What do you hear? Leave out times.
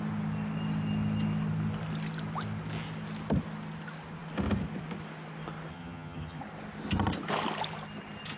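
Scattered knocks and clunks of a paddle and fishing gear against a plastic fishing kayak's hull, the last few close together as the kayak is paddled off, over a low steady hum that fades away.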